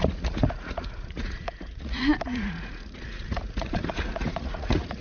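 Mountain bike clattering over a rocky trail: a dense run of knocks and rattles from tyres, chain and frame, over a steady wind rumble on the camera's microphone.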